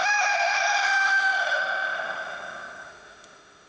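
A rooster crowing once: a single long crow that starts suddenly, then rings on in the church's echo and fades away over about three seconds.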